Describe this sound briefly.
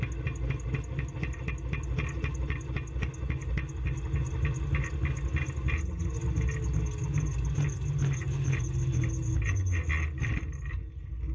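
Onboard sound of a student-built electric race car driving down a street: a heavy low rumble of wind and road noise with a rapid, even clatter from the car's chassis, and a faint high whine.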